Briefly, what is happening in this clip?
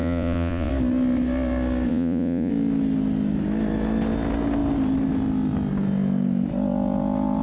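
2020 Kawasaki Ninja 400's parallel-twin engine heard onboard while riding a track, its revs rising and falling again and again as the throttle is opened and closed through the corners.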